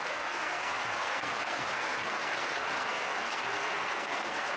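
A roomful of people applauding, dense clapping that holds steady throughout.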